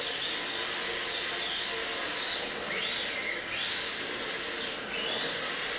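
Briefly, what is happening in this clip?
Electric motor and gear drive of a Tamiya TT-01D radio-controlled drift car whining.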